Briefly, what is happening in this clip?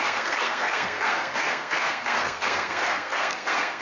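An assembly applauding at length, dense and steady.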